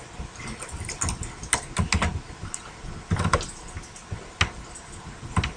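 Computer keyboard typing: irregular, fairly faint key clicks, with a few louder keystrokes about two and three and a half seconds in.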